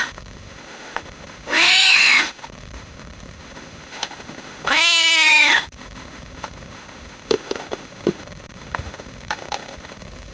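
Tortoiseshell cat meowing three times, each meow about a second long and rising then falling in pitch, begging for food. A few light clicks and taps follow.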